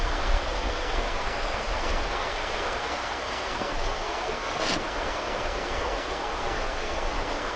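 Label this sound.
wind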